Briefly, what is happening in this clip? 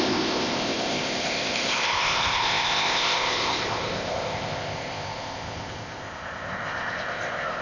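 Northern CAF Civity multiple-unit passenger train running through the station: a steady drive hum over wheel-on-rail noise, loudest as it passes close.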